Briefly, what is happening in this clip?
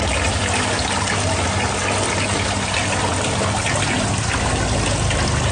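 Water pouring from an inlet pipe into a shallow crayfish pond, a steady splashing trickle with small irregular splashes.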